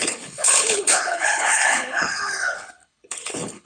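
A rooster crowing: one long call of about two seconds that drops in pitch at the end. A short clink, like a spoon against a metal bowl, follows near the end.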